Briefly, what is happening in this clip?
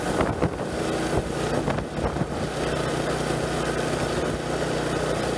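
Motorcycle engine running steadily under way.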